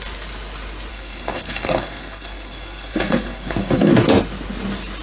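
Soft knocks and rattles of kitchen items being handled, in three short clusters, the loudest about four seconds in.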